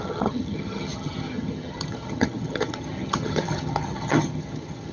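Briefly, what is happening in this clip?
Handling sounds of unboxing: scattered clicks and light knocks as fingers work a smartphone loose from its cardboard box tray.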